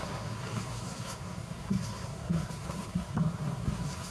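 Marker pen writing on a whiteboard, faint scratching and rubbing strokes as a word is written, with a few short, faint knocks.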